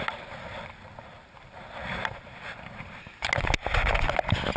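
Handling noise close to the microphone: a couple of sharp clicks, then about three and a half seconds in a dense run of knocks, rubbing and thumps as a hand works against the camera and the zip-line harness gear.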